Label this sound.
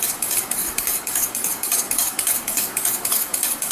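spoon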